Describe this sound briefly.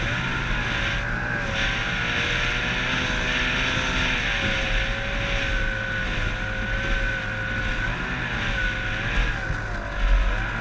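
Yamato 102 two-stroke racing outboard on a 1969 Marchetti hydroplane running under way, its engine note wavering up and down several times, with wind and water noise on the boat.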